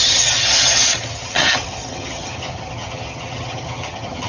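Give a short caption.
Oxy-fuel gas torch hissing as its flame heats a truck wheel hub.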